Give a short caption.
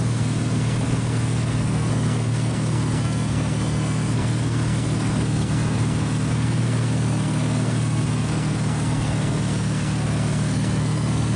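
Tow boat's engine running steadily at speed, a constant low drone, with the rush of the wake and wind noise over it.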